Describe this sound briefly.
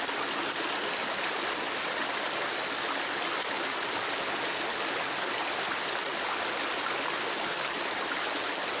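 River water flowing steadily, an even rushing hiss without breaks or changes.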